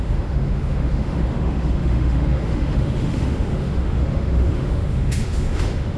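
Steady low rumble of airport building machinery, with two short sharp clicks about five seconds in.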